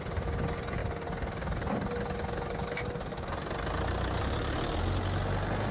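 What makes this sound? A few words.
tractor engine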